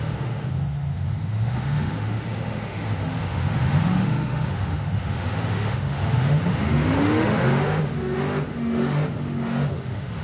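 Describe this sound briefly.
Demolition-derby pickup trucks' engines running hard and revving.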